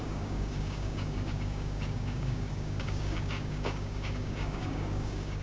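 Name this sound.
paintbrush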